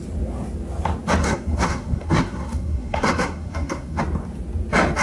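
A coin scratching the coating off a lottery scratch-off ticket: short, faint, irregular scraping strokes, several half a second in little runs.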